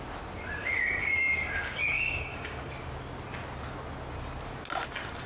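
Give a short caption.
Birdsong.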